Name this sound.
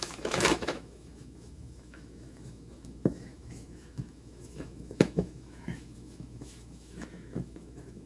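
doll stuffing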